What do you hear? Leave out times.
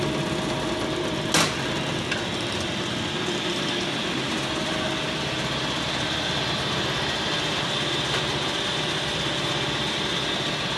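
Industrial duster machine, a powder applicator with a wire-mesh conveyor, running steadily with a mechanical drone.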